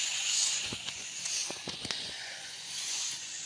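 Hand-pump pressure sprayer spraying water in a steady hiss, with a few faint clicks in the middle.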